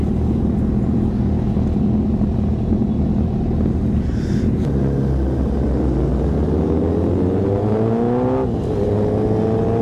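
Superbike engines idle together, then a Honda CBR1000RR's inline-four pulls away. Its pitch rises through first gear, drops at an upshift about eight and a half seconds in, then climbs again in the next gear.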